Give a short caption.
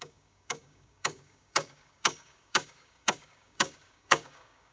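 Hammer driving a nail into a wooden shed frame.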